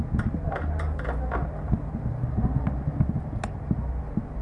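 Small irregular clicks and scrapes of a Phillips screwdriver turning the adjustment screw of a concealed kitchen-cabinet hinge, over a low steady rumble. The screw is being loosened a little to reset a door that rubs.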